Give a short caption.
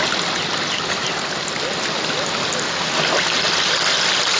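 Shallow seawater washing and trickling over a rocky, seaweed-covered shore, with foam fizzing and small waves lapping.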